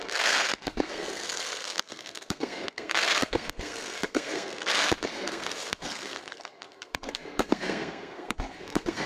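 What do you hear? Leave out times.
A 47-shot consumer firework cake (Kompakt Dream Snow Country) firing shot after shot.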